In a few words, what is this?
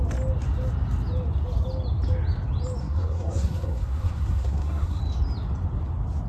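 chicken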